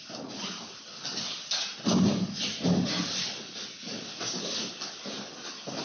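Room noise of people moving in a lecture hall: shuffling, scattered footsteps and knocks, with the loudest stir about two to three seconds in.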